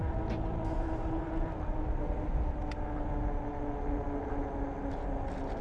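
Electric bike riding along at speed: a steady whine from its hub motor over tyre and wind rumble on the microphone. A few light clicks sound through it.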